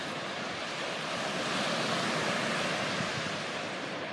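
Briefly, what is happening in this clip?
Surf washing on a sandy beach with wind buffeting the microphone.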